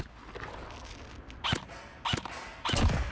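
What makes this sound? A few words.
airsoft rifle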